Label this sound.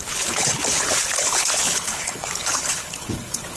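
fish splashing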